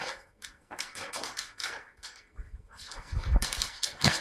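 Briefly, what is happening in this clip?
Belgian Shepherd (Groenendael) puppy romping in play, with quick, irregular scrabbling and clicking of claws on a laminate floor.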